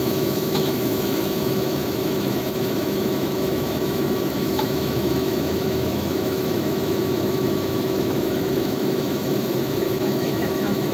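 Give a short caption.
Shrimp stir-frying in a wok: a steady hiss of cooking over a faint hum, with the metal spatula scraping and tapping against the pan now and then.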